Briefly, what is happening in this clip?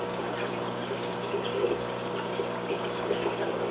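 Aquarium filter running: a steady electric hum with water trickling and small irregular gurgles throughout.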